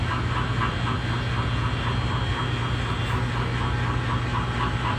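Steady low electric hum of small motors running, with a faint rapid ticking repeating about four times a second.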